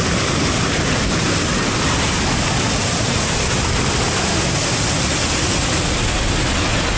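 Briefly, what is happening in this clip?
Rushing water of a waterfall and a rocky river: a steady, even roar of water that changes tone abruptly a few times, with occasional low rumbles.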